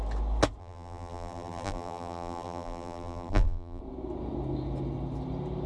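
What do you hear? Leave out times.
Steady low rumble of highway traffic passing, muffled as heard from inside a stopped car.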